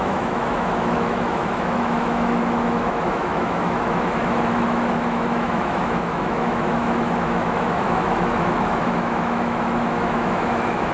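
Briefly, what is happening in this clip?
Steady hum and rumble of an MRT-3 light-rail train standing at a station platform, with a low steady tone under an even noise and no change in pitch.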